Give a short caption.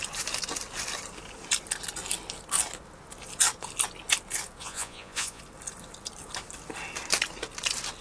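Close-up biting and chewing of crispy fried chicken wings: a dense, irregular run of crackles and crunches from the fried breading.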